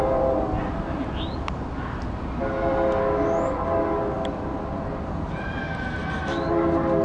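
Locomotive air horn on a BNSF coal train sounding three blasts: one at the start, a longer one about two and a half seconds in, and a shorter one near the end. Each blast is a steady chord of several notes.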